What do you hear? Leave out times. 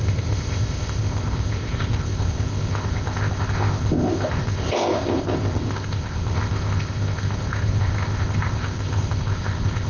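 Fish and potato curry simmering and bubbling in a kadhai, a steady low bubbling.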